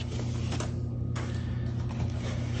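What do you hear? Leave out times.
Cardboard shipping box being handled: flaps folded open and scraping, with rubbing and rustling as items are moved inside.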